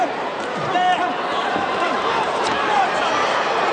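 Boxing-arena crowd: many overlapping voices chattering and calling out around the ring.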